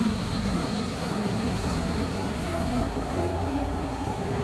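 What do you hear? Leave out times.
VR Class Dr13 diesel locomotive running loudly as it passes close by.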